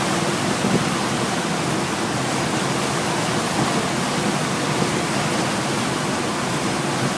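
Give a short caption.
Steady rushing of churning wake water behind a passenger ferry under way.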